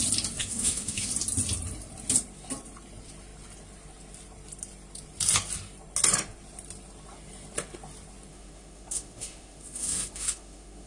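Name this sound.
knife chopping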